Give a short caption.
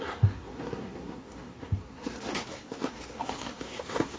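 Plastic bubble-wrap packaging and a cardboard box being handled as a small charge controller is lifted out. A few soft knocks come first.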